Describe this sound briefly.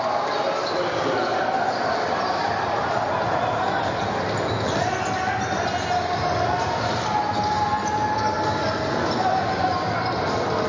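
Live basketball game in a reverberant gym: a ball dribbling on the hardwood court over a steady murmur of crowd voices and calls.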